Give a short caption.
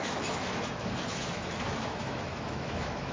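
Inside a Volvo 7000 low-floor city bus on the move.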